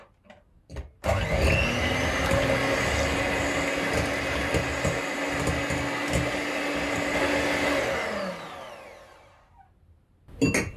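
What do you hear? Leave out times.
Electric hand mixer beating eggs in a glass bowl.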